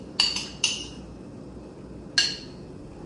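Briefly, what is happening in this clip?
Metal spoon clinking and scraping against a ceramic plate while spooning fried onions off it.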